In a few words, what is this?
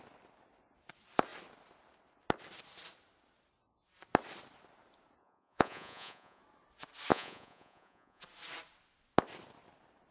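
fireworks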